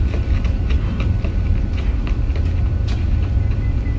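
Quick footsteps of sneakers on concrete during a carioca crossover drill: sharp taps about three to four a second, growing fainter toward the end as the runner moves away.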